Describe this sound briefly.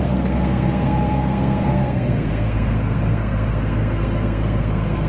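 Kubota tractor's diesel engine running steadily.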